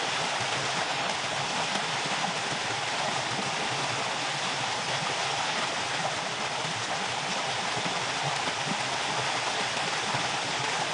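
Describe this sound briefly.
Small waterfall spilling over rocks into a stream, a steady rush of water.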